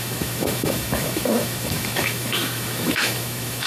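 Persian kitten and teacup poodle play-fighting: soft scuffling and light taps, then two short, louder noisy sounds near the end.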